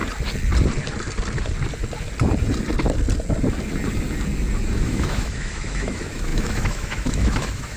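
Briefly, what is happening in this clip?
Mountain bike descending a dirt singletrack: wind rushing over the microphone and tyres rolling over the trail, with frequent short knocks and rattles from the bike over bumps and roots.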